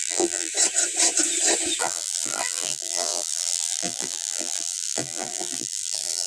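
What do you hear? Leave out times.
Metal spatula scraping and knocking against a metal kadhai in quick, irregular strokes as scrambled egg is stirred and broken up, over a steady sizzle of frying.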